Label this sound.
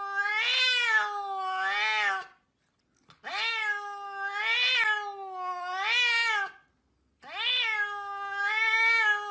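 cat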